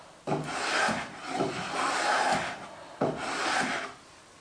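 Small hand plane being pushed along the edge of a wooden drawer front in three strokes of about a second each, taking very fine shavings to true up the edge.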